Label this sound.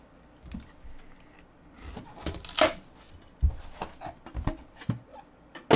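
shrink wrap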